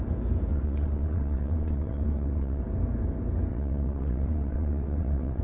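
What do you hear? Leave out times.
Steady low rumble with a faint, thin steady hum above it.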